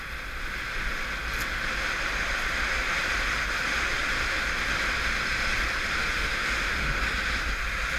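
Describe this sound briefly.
Wind rumbling on a helmet-mounted camera's microphone and skis hissing on groomed snow during a downhill ski run.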